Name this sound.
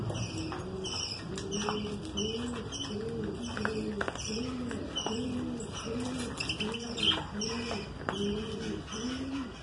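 dove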